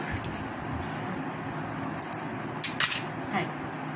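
Large metal tailor's shears cutting through black abaya fabric, their blades giving several sharp metallic clicks spread through the cut, the loudest about three seconds in.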